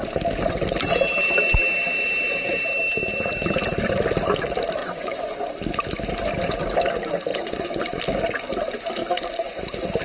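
Scuba regulator exhaust bubbles bubbling and gurgling underwater in a steady wash of water noise, with a single sharp knock about one and a half seconds in and a faint, thin high tone for a few seconds near the start.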